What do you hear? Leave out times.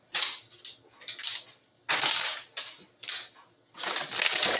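A person beatboxing.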